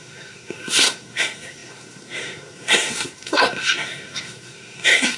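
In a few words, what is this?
dog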